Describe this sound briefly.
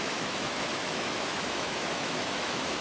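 Waterfalls pouring down a rock face and over a stone ledge: a loud, steady rush of falling water.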